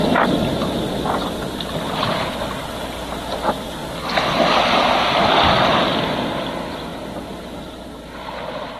hydrophones placed in the sand of seachore